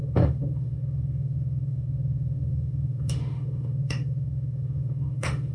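Mouth sounds of someone chewing bacon: a few sharp mouth clicks, the loudest about half a second in and three fainter ones later, over a steady low hum.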